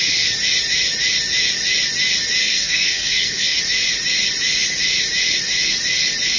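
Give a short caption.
Forest insects chirring in a steady, high-pitched chorus.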